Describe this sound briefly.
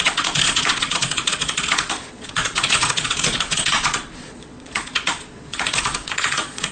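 Fast typing on a computer keyboard: runs of rapid keystrokes, three long ones, with short pauses between them.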